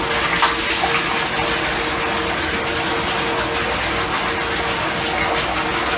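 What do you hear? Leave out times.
Steady rushing machinery noise from a microwave grease reactor plant, with a constant mid-pitched hum; a few faint ticks come through now and then.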